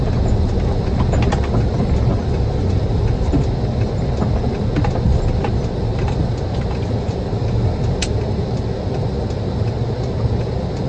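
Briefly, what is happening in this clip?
Car driving over snow-covered, badly rutted streets, heard from inside the car as a steady low road rumble.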